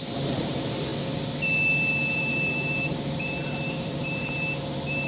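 Full-auto shrink-wrapping machine's control-panel buzzer sounding one long high beep and then short beeps about once a second, over the steady hum of the running machine.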